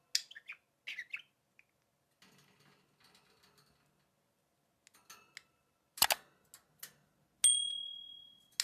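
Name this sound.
budgerigar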